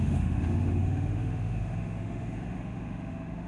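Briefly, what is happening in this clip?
Classic cars' engines pulling away one after another.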